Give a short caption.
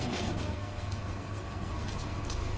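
Hands rubbing and pressing plastic cling film over a soapy bare back during a massage, giving scattered squishy crackles and clicks.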